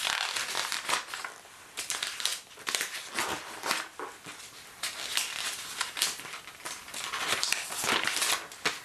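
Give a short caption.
Glossy pages of a thick catalogue being turned one after another: repeated paper swishes and crinkles with small sharp crackles.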